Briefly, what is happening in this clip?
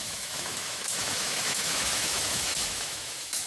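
Sharp knocks and snaps at uneven intervals.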